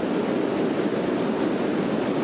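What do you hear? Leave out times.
Loud, steady rush of engine and slipstream noise in an aircraft flying with its door open over the sea.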